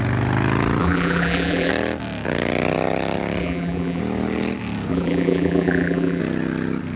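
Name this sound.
backhoe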